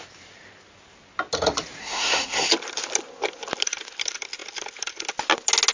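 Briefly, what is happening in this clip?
Metal tools clinking and knocking on the pulley and pulley nut of a Lucas dynamo held in a vice, as a ring spanner and locking pliers work the nut loose. A few scattered sharp knocks and a brief scrape.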